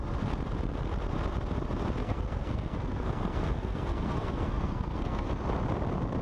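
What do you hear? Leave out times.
Motorcycle engine running on the move, its revs rising and falling through the bends, with strong wind noise on the microphone.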